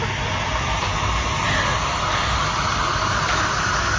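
Steady background noise of an indoor public space, a low rumble with an even hiss and no distinct single event.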